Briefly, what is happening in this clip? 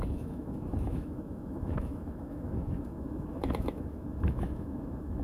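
Road and engine noise heard from inside a truck's cab while driving on a concrete highway: a steady low rumble with frequent short knocks and rattles.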